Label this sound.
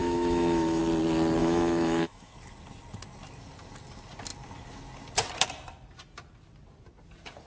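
tape recorder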